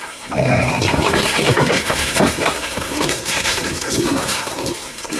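Penned wild boars grunting as they are chased to be caught, with one long low call about half a second in and a run of short grunts later on. Scuffling and knocking sound alongside.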